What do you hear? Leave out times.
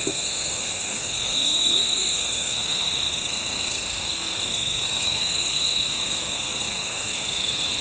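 Night insect chorus of crickets.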